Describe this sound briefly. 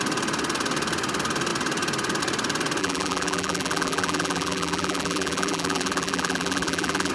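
A film projector running steadily, its motor and film-advance mechanism whirring.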